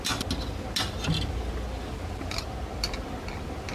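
Sprue cutters snipping a plastic model-kit part off its sprue: two sharp snaps a little under a second apart, followed by a few faint ticks of plastic being handled.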